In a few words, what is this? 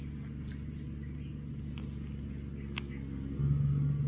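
rumble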